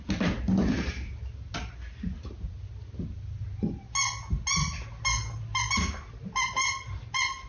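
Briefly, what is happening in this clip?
Dog chewing a squeaky toy: a few soft knocks and rustles.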